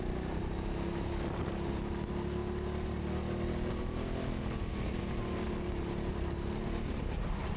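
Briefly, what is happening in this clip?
Go-kart engine running hard, heard from the driver's seat, its pitch falling and rising as the throttle is worked through the corners.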